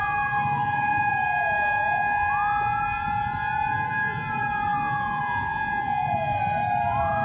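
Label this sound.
siren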